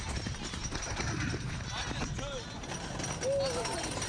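Rumble of The Racer's wooden roller coaster train running along the track, mixed with wind buffeting the microphone, steady throughout. A couple of short voice calls from the riders come in the second half.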